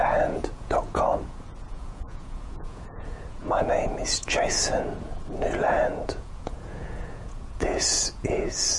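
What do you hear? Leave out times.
A person whispering close to the microphone in short phrases with pauses between them, the s-sounds hissing sharply.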